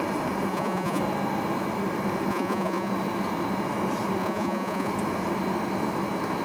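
Steady cabin drone inside a Boeing 737-800 taxiing, its engines at low power, with a constant low hum and air hiss and a few faint ticks.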